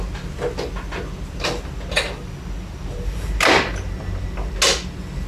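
Light plastic clicks and knocks from handling the air filter and grille of a wall-mounted air-conditioner indoor unit, with two sharper clicks about three and a half and four and a half seconds in.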